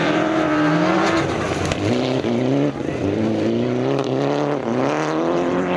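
Autocross race cars' engines revving hard on a dirt circuit. The pitch climbs and drops back sharply several times as the drivers change gear, with more than one engine heard at once.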